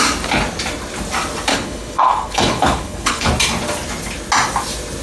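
Metal spoons clinking and knocking against a saucepan and a bowl: a handful of sharp clinks, the loudest, with a short ring, about two seconds in.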